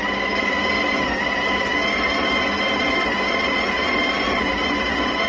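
Breville Smart Grinder Pro conical burr grinder running steadily with a high motor whine, grinding espresso beans straight into a portafilter on a timed seven-second, two-shot program.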